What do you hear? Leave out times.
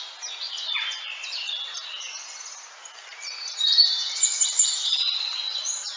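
Birds chirping and singing in short bursts of calls over a faint steady hiss.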